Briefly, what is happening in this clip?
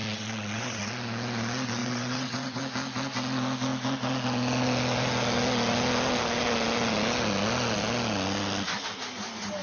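Single-turbo diesel engine of a 3.6-tonne Super Sport pulling tractor running flat out under load as it drags the sled, a loud steady drone with a thin high whistle slowly rising in pitch.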